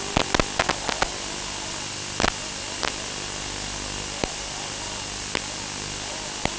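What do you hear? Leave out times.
Radio static from an analog FPV video receiver's audio channel.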